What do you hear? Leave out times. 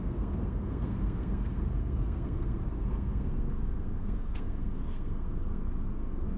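Low rumble of a car's engine and road noise heard from inside the cabin.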